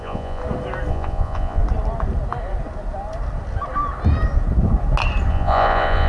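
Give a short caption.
Baseball game sounds.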